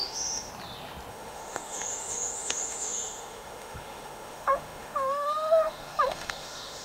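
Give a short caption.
Wild turkey calling.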